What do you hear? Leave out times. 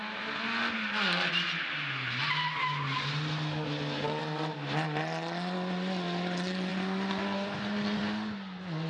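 Skoda 130 rally car at full throttle, coming through a corner and sliding past, with a short tyre squeal.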